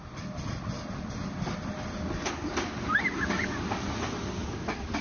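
Passenger train hauled by an electric locomotive passing close below. A low rolling rumble swells about a second in, and the wheels clack over rail joints at irregular intervals.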